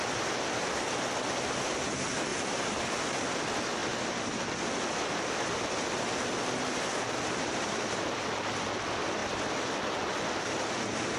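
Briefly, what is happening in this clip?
Motorcycle riding at speed: wind rushing over the microphone, with the engine running underneath.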